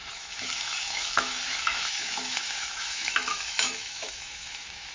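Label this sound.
frying food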